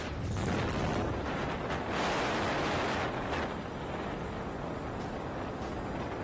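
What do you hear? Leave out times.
Loud, dense engine and wind noise inside a small aircraft's cabin in flight, with wind buffeting the microphone.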